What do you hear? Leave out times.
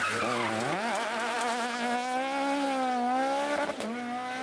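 Rally car engines at high revs on a tarmac stage.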